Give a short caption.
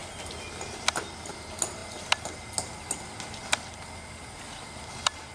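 A ridden horse walking and jogging on soft arena dirt: scattered sharp clicks and knocks from its hooves and tack, irregularly spaced, over a steady background hiss.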